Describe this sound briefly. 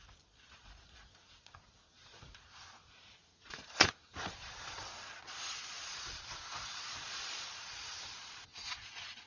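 Sheets of decorative scrapbook paper handled by hand on a journal page: rubbed and smoothed flat, slid and rustled.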